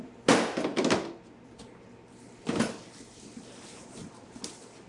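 Bursts of clatter and scraping from objects being handled: a short knock at the start, a longer rattling burst about half a second in that lasts under a second, and another short burst near the three-second mark.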